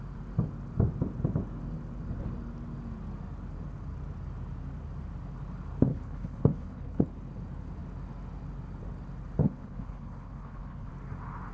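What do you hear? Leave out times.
Aerial firework shells bursting: irregular dull booms, some coming in quick clusters of two or three, over a steady low rumble.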